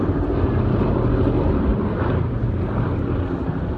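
Boeing B-17G Flying Fortress's four Wright Cyclone radial engines droning steadily as it flies past low, easing off slightly as it draws away.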